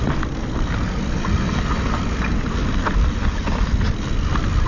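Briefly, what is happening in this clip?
Mountain bike descending a rough, dry dirt trail at speed: wind rumbles on the camera's microphone while the tyres crunch over loose gravel and the bike rattles with frequent small clicks and knocks.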